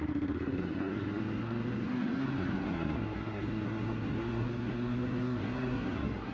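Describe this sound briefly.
Triumph Scrambler 1200 XC's parallel-twin engine under way, pulling in repeated climbs in pitch that drop back sharply at each gear change, with steadier cruising stretches between.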